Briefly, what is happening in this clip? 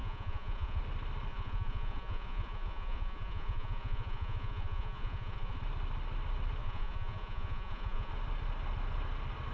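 Motorcycle engine running steadily, heard from the bike itself.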